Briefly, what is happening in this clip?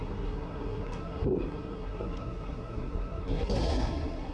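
Steady rumble of road traffic.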